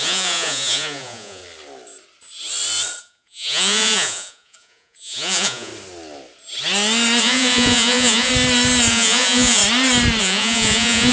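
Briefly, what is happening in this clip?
Cordless die grinder spinning up and down in short trigger bursts, its motor whine rising and falling in pitch.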